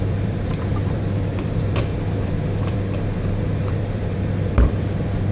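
A steady low hum with a few faint ticks, then one sharp knock about four and a half seconds in as a cardboard milk carton is set down on the table.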